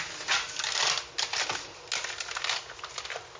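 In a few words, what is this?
plastic bag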